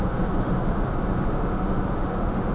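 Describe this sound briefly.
Fire engine's diesel engine idling, a steady, unchanging drone.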